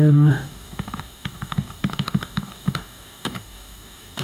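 A short held voice sound at the start, then a run of light, irregular clicks like keys or buttons being pressed, with one sharper click near the end.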